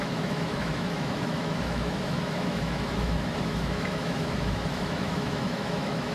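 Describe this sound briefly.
Continuous induction foil sealing machine running: a steady hum of its cooling fan and conveyor, with a few light clicks.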